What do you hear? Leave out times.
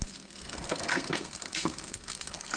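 Dry palm fronds crackling and snapping irregularly as they burn in an open fire, with rustling as fronds are shifted over the flames.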